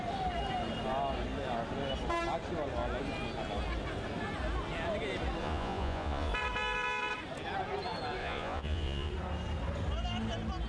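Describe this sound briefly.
A large outdoor crowd of marchers, many voices shouting and chattering at once.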